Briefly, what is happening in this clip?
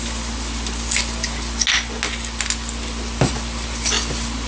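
Plastic cap of a bottle of urethane Gorilla Glue being twisted and worked open by hand: a scatter of small plastic clicks and taps.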